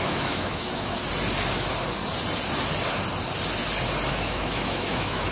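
Paper cone making machinery running, a steady, noisy mechanical din.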